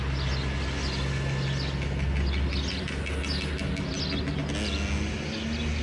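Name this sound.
birds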